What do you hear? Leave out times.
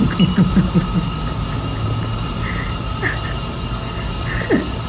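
Dental saliva ejector sucking in the patient's mouth, a steady hiss.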